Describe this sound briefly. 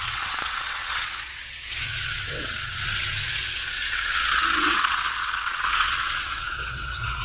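Pieces of balbacua meat sizzling as they are sautéed in a metal pan, stirred with a metal spoon that scrapes and clicks against the pan now and then.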